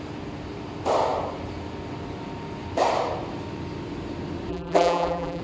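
A seal slapping its own side with a flipper underwater, heard through the aquarium glass: three sharp slaps about two seconds apart, over a steady low hum.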